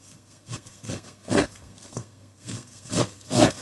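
Kitchen knife scoring through slabs of pork fatback and tapping the wooden cutting board, in faint, short strokes about every half second.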